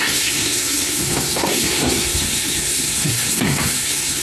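Kitchen faucet running a steady stream into a stainless steel sink while hands are rinsed under it, with one sharp knock about three and a half seconds in.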